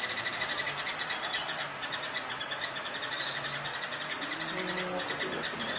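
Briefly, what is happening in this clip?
Steady outdoor chorus of rapid, pulsing trills from insects and frogs, with a few short bird chirps.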